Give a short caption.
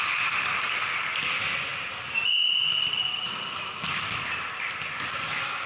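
Indoor volleyball rally in an echoing gym: sharp ball contacts and footfalls on the court.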